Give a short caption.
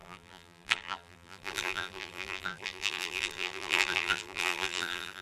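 Granola poured from a glass jar into a glass mug.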